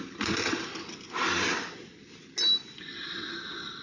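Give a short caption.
Yellow cordless drill boring into a softwood block: a few short trigger bursts.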